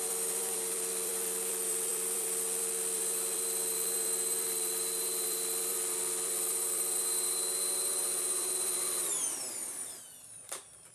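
Hoover WindTunnel MAX upright vacuum cleaner running steadily with a motor whine, then winding down with a falling pitch about nine and a half seconds in as it is switched off. A few light knocks follow.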